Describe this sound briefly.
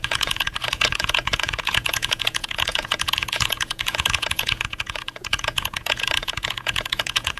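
Typing on a 60% custom mechanical keyboard (KBDFans Tofu case, aluminium plate, lubed and filmed Durock L5 linear switches, thick PBT keycaps).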